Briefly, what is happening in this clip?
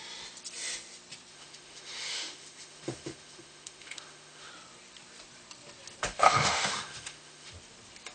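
Irregular knocks and clunks of objects being handled and set down at a stainless steel kitchen sink, among them a metal bottle.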